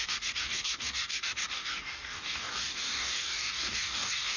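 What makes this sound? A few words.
cloth rubbing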